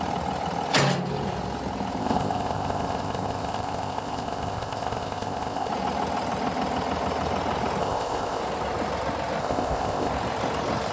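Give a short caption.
The diesel engine of a 1997 John Deere 7610 tractor idling steadily.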